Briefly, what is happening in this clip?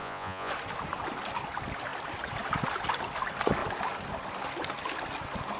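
Small waves lapping and gurgling against a boat hull, swelling now and then, with a few faint clicks.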